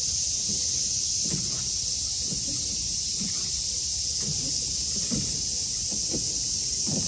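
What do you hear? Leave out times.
Steady high-pitched drone of summer cicadas, with soft irregular footsteps of someone walking.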